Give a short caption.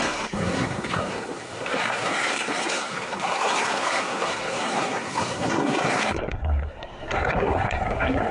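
Wind buffeting the camera microphone over sea water sloshing against a small boat's hull.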